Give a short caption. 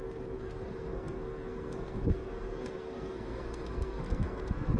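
Electric scooter motor whining at a steady pitch while riding, with frequent knocks and rattles from the scooter over the road surface.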